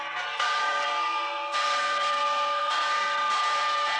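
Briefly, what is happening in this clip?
Five Ambrosian church bells tuned in D, cast by Giorgio Pruneri in 1875, chimed by hand in the festive 'allegrezze a cordette' style: the clappers are pulled on small cords against the hanging bells to play a tune.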